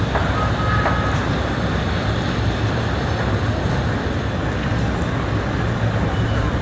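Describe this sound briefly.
Airbus A400M's four TP400 turboprop engines droning steadily as the aircraft flies past, heard as an even rushing noise.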